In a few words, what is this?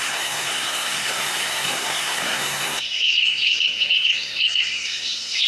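waterfall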